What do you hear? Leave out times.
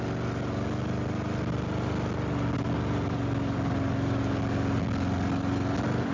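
Old sedan's four-cylinder engine running rough at low speed on only three cylinders, its glue-and-epoxy-repaired piston holed and the engine coughing, getting gradually louder as the car approaches.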